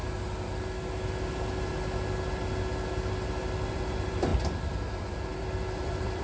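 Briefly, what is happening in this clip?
Concrete line pump running steadily while concrete feeds into its hopper from a mixer truck's chute.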